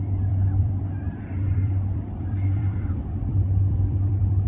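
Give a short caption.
A loud, steady low drone with a rumbling, gusty edge, like a large engine running.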